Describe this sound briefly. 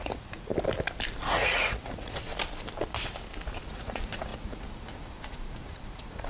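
Close-miked eating of soft cream cake from a spoon: wet chewing and lip smacking.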